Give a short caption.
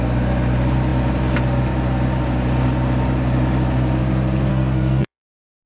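Car engine running steadily with road noise, heard from inside the cabin while driving, with a few light clicks.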